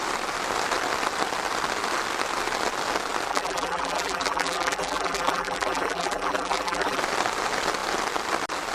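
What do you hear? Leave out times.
Steady rain falling: an even, unbroken hiss of many drops, with no let-up or change in strength.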